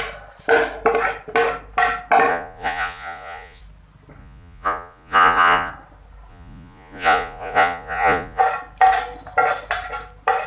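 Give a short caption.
Metal spoon scraping and knocking against a cooking pot and a glass serving dish as thick curry is spooned out.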